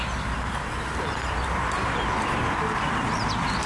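Outdoor ambience: small birds chirping now and then in the trees, over a steady low rumble and faint distant voices.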